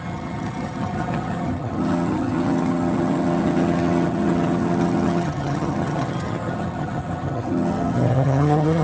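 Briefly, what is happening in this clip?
Mazda RX-7 FC's 13B rotary engine heard from inside the cabin, on and off the throttle.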